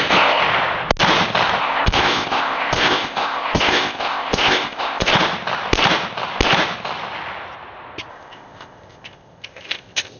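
Handgun shots fired one at a time at a steady pace, about one a second, nine in a row, each trailing into a long echo: the end of a slow, aimed ten-round group. A few light clicks follow near the end.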